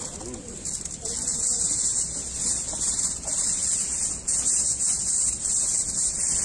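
Aluminium foil crinkling and rustling as it is pulled from the roll and wrapped around ears of corn, louder from about a second in.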